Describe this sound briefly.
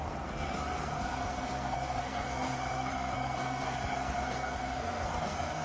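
1996 Monforts KNC 5 CNC lathe with its spindle and chuck turning, running steadily with a constant whine over a low mechanical rumble.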